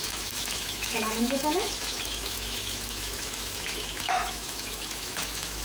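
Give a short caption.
Chopped onions sizzling in hot oil in a nonstick frying pan, stirred with a slotted spatula that scrapes and clicks against the pan a few times.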